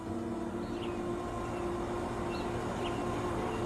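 A steady low hum of several held tones, with a few faint short bird-like chirps.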